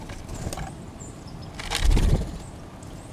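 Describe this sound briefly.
Woodpeckers pecking and knocking at the seed tray of a window feeder close to the microphone: irregular knocks and thumps.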